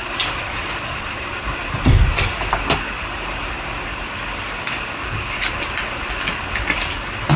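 Trading cards and plastic card holders being handled on a tabletop: scattered light clicks and taps, with two louder thumps, one about one and a half seconds in and one near the end, as things are set down.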